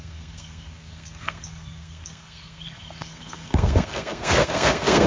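A few faint bird chirps over quiet forest background. About three and a half seconds in, loud rustling and bumping starts suddenly as the phone's microphone is handled and rubbed.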